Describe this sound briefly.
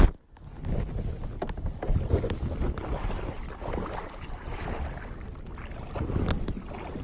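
A blue catfish splashing in a landing net beside a kayak as the net is hauled aboard, with scattered knocks of the net handle on the hull and wind on the microphone.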